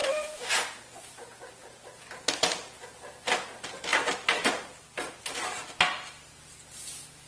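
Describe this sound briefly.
Stained wooden frame strips and a stained glass panel knocking, clacking and scraping against each other and the tabletop as the strips are worked onto the glass edge.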